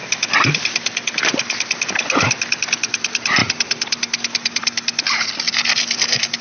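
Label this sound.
lawn sprinkler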